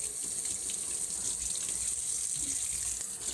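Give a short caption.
Kitchen faucet running full into a stainless-steel sink.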